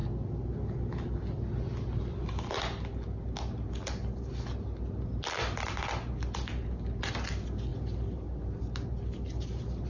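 Adhesive tape being peeled off an IV catheter site by gloved hands: a few short crackling rips and rustles, the loudest about two and five seconds in, over a low steady hum.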